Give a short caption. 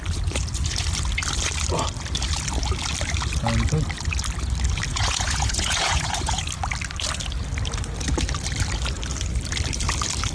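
Gloved hands digging and scooping through wet mud and shallow water, squelching and splashing irregularly.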